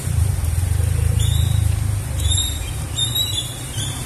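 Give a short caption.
Steady rain falling on wet concrete.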